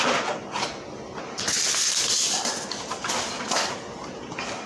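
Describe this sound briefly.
Chia Pet's printed cardboard box being handled on a countertop: scattered knocks, taps and scrapes.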